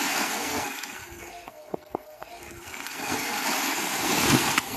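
Heavy water splashing as boys jump into an open well and thrash in the water. It comes in two loud spells: one fading over the first second, and another building from about three seconds in and cutting off abruptly near the end.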